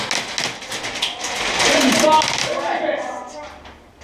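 Rapid strings of paintball marker shots, quick sharp pops in runs through the first two and a half seconds, over shouted voices. Someone is spamming: firing as fast as possible.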